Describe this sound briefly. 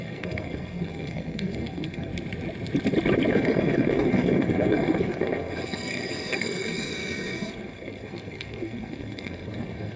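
Underwater ambience picked up by a camera in the water: a steady rushing hiss.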